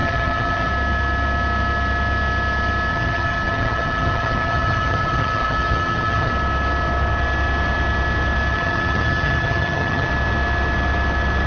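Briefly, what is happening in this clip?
Helicopter running steadily and loudly: a constant low drone with several steady high whining tones over it.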